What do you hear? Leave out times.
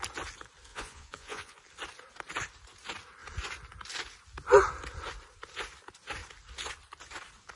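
A hiker's footsteps walking on a snowy trail, a steady run of short steps.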